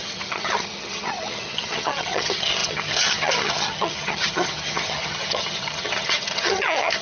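Young Doberman puppies squeaking and whimpering, many short high cries that slide in pitch and overlap, the loudest a little before the end, over a low steady hum.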